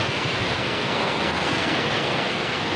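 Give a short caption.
Fast, flood-swollen river water rushing under a steel bridge: a steady, even rush of water with no breaks.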